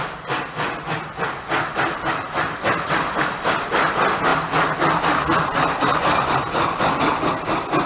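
PKP Ol49 steam locomotive working a passenger train past at speed, its exhaust beating about three to four times a second with a hiss of steam, loudest as the engine goes by. Near the end the coaches roll past behind it.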